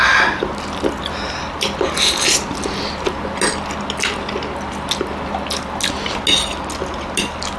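Two people eating instant ramen noodles with forks: wet noodle slurps and chewing, with forks clicking and scraping on plates in short, scattered sounds. A louder slurp comes right at the start.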